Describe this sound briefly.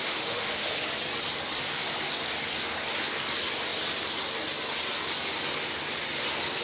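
Plastering machine running: a steady, loud rushing hiss with a faint low hum underneath, unbroken throughout, from the machine's pump and compressed air feeding gypsum plaster to the spray hose.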